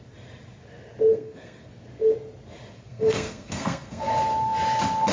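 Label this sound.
interval timer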